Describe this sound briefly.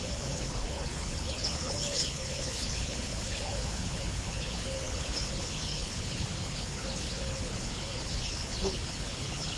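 Outdoor ambience of many small birds chirping and singing over a low steady rumble, with a faint wavering call repeating over and over through most of it.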